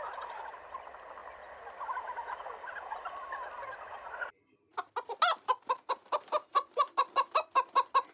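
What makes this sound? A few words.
chicken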